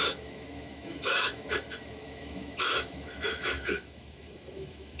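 A man's sharp, heavy breaths: three loud gasps about a second and a half apart, then a few shorter quick breaths.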